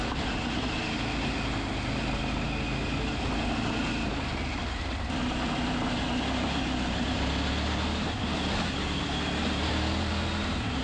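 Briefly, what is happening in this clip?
A vehicle's engine running as it drives off-road, its pitch shifting up and down with the revs over a steady rumble of road noise.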